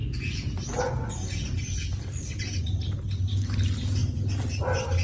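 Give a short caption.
Animal calls, three short ones, over a steady low hum.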